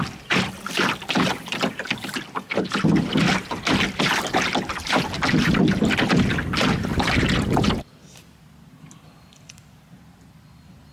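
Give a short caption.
Wind-driven chop slapping and splashing irregularly against the hull of a wooden cedar strip canoe.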